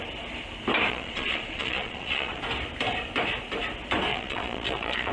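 Spatula scraping and tapping against a frying pan while eggs are scrambled: irregular scrapes and clicks, with one louder knock about a second in, over a faint steady hiss from the cooking eggs.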